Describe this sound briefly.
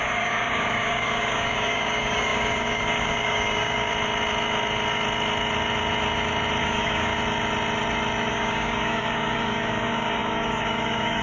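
Air Lift WirelessONE onboard air compressor running steadily, pumping air into the airbag of a fifth-wheel pin box to raise its pressure.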